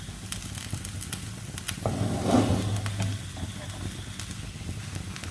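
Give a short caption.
Sweet cheela batter frying in desi ghee in a nonstick pan, sizzling with scattered fine crackles over a steady low hum.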